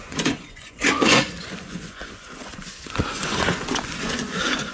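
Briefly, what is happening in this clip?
Scattered knocks, clunks and rustling as a small stainless-steel tent stove is carried in, set down on a board and handled.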